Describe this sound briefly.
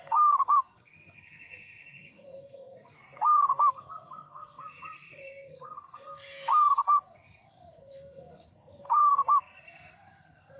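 Zebra dove (perkutut) cooing in repeated phrases.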